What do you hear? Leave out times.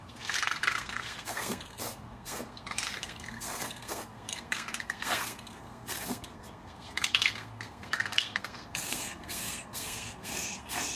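Aerosol can of clear coat hissing in a long run of short spray bursts as a coat is laid onto a headlight lens.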